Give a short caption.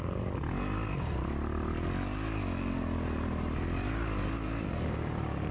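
Yamaha YFZ450R's single-cylinder four-stroke engine running hard at race pace, loud, its pitch repeatedly climbing and dropping back as the throttle is worked on and off.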